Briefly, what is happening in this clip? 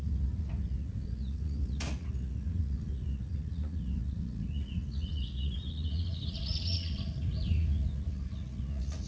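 Small birds chirping on and off over a steady low rumble, with scattered clicks of metal kitchen utensils.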